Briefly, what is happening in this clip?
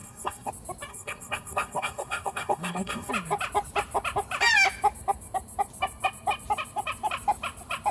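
Chickens clucking in a fast, continuous run of short notes.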